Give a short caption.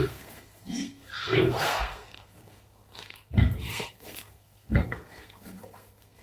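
A domestic sow grunting in short, irregular bursts while she is held still for artificial insemination.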